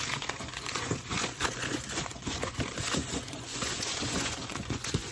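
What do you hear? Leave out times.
Plastic padded mailer envelope crinkling and rustling as a hand reaches inside and works the box loose, with many small crackles.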